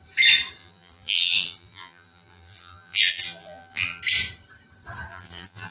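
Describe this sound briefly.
Caged lovebirds chirping: a rapid string of short, shrill chirps, broken by a couple of brief pauses.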